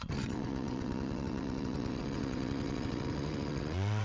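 Gas-powered ice auger, a small two-stroke engine running hard as it drills, rough and rattling at first, then settling into a steady even drone about four seconds in.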